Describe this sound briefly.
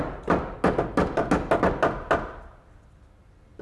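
A series of sharp knocks, each with a short ringing tail.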